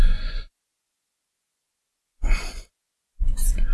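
A man's sigh at the very start, then dead silence, with another short breath about two and a half seconds in and more breathing starting near the end.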